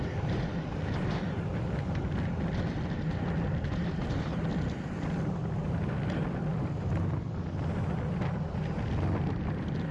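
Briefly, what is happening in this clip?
Steady wind rush buffeting an action camera's microphone on a road bike riding at about 32 km/h, mixed with tyre and road noise.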